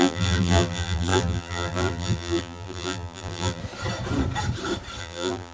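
Farrier's rasp dressing a horse's hoof wall: repeated back-and-forth scraping strokes, about two to three a second, finishing the trim and smoothing away the flares.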